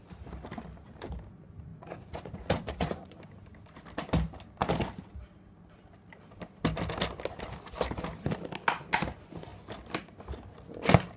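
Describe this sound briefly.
A cardboard toy box being handled and opened by hand: irregular taps and thumps of the cardboard on a table, with scraping and crinkling bursts.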